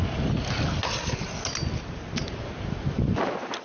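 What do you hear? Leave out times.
Stunt scooter rolling over concrete with a rumble from its wheels, whose bearings are shot and which has a chunk out of it, and several sharp clacks as deck and wheels hit the ledge.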